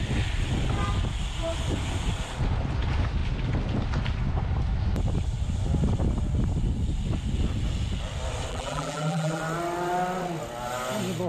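Wind rushing over an action camera's microphone while riding a bicycle along a street, with road noise underneath. In the last few seconds a voice calls out over it.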